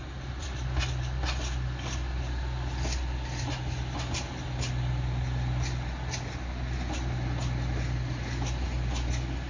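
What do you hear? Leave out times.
Class 222 Meridian diesel multiple unit running past slowly, its underfloor diesel engines giving a steady low drone.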